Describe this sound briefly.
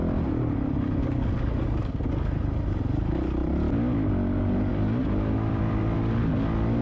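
Honda CRF450RL's single-cylinder four-stroke engine under way on a dirt trail, its pitch rising and falling with the throttle.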